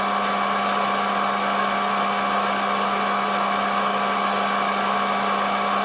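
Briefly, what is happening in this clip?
Metal lathe running steadily while turning a hard alloy roller, a steady low hum with a higher whine from the motor and gears.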